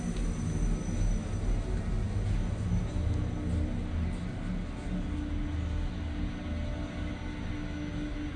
Museum of Contemporary Art, Taipei - in the Museum
Walking in the inside of the Museum, Air conditioning sound
30 September, ~14:00